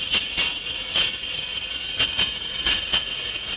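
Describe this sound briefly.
Tractor-driven cordwood saw: the old Massey Ferguson running and the big circular blade spinning with a steady whine.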